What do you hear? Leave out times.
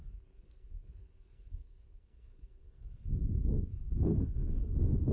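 Wind buffeting the microphone in uneven gusts, with the swish of steps through dry grass.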